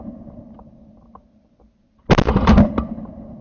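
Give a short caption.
Shotgun fire.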